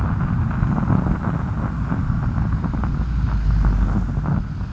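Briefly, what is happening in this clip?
Wind buffeting the microphone of a helmet-mounted action camera on a moving bicycle, with a steady low road rumble and scattered small knocks.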